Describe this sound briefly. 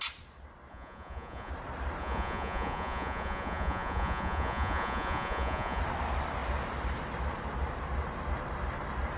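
Diesel-electric locomotive idling at a standstill: a steady, heavy low rumble.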